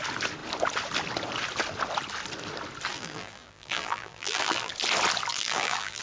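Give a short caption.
Footsteps splashing and sloshing through a shallow, muddy creek in an irregular walking rhythm.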